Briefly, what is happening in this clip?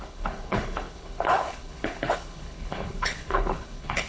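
Scattered light clicks and taps of plastic kitchen tools, a small plastic lemper mould and a plastic rice paddle, being handled while sticky rice is packed.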